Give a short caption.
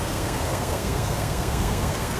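Heavy rain falling steadily in a storm, with a constant low rumble underneath.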